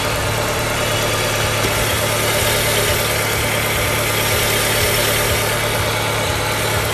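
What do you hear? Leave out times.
Fiat Brava's 1.6-litre four-cylinder petrol engine (182B6000) idling steadily.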